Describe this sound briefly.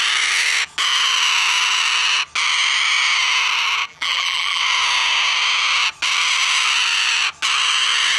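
White cockatoo screaming.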